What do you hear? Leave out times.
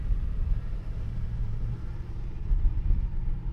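Pickup trucks driving.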